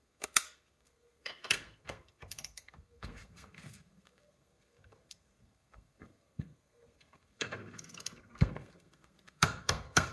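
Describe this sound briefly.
Scattered clicks and clatter of steel sockets, adapters and wrenches being handled at a bench vise.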